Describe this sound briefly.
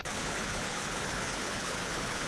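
Steady rushing of swollen floodwater.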